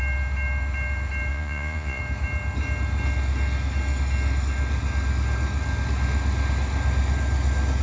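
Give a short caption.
Diesel locomotives, a CN EMD GP40-2W and GP38-2, approaching with a deep engine drone that grows steadily louder.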